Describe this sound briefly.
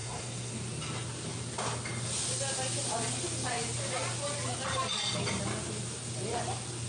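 Restaurant dining-room clatter: dishes and cutlery clinking and knocking at irregular moments, over a steady low hum.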